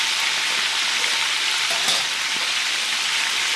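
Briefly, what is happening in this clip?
Whole quails frying in hot oil in a wok: a steady sizzle, with a few faint pops here and there.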